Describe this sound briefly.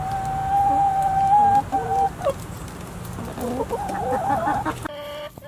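Backyard chickens clucking as they forage.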